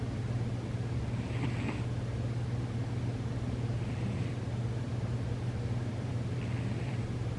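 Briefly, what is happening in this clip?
Sleeping domestic cat snoring softly.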